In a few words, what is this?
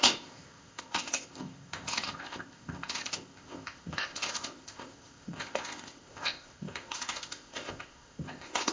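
ratchet wrench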